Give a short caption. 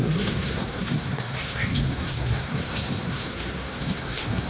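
Steady rain falling: a continuous hiss dotted with the ticks of individual drops.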